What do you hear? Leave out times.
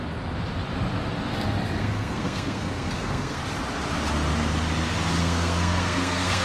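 Street traffic: vehicle engines running and passing.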